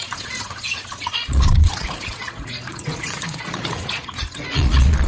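Small electric bird-bath fountain trickling and splashing into its basin, with a finch giving a short series of quick calls just after the start. A loud low thump comes about one and a half seconds in.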